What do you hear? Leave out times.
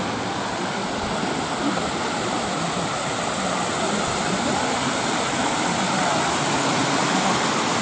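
Water pouring down a sloped stone cascade wall into a shallow pool.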